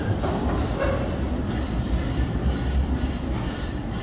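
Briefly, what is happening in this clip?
Tram wheels squealing with several steady, high tones as the tram pulls out along a curved underground track, over a low rumble of running gear.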